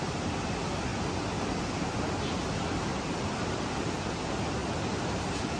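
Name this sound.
river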